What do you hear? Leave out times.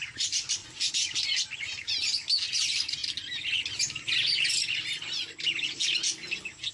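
A flock of lovebirds chattering: a dense, unbroken stream of high-pitched chirps and squawks.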